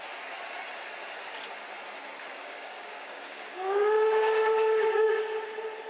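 Train horn sounding one steady blast of nearly two seconds, starting about three and a half seconds in with a short rise in pitch, over a steady rushing noise from the railway.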